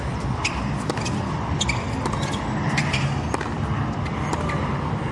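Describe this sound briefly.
Tennis rally on a hard court.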